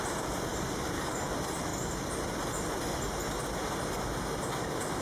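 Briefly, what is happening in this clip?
New York City Subway R68A train running past on elevated track, a continuous rumble of steel wheels on rail.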